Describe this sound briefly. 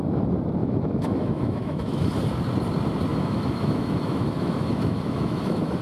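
John Deere tractor's diesel engine running as the tractor moves across a ploughed field, its pitch rising and falling several times as the revs change.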